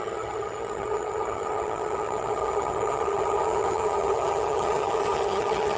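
Class 60 diesel locomotive's eight-cylinder engine running under power as it approaches with a train of tank wagons: a steady drone with a held hum, growing steadily louder as it nears.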